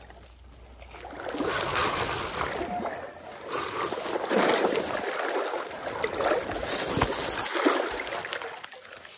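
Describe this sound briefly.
Stream water sloshing and splashing around the legs of someone wading after a hooked fish, swelling and easing as they move.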